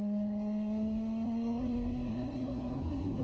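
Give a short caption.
Motorcycle engine running on track.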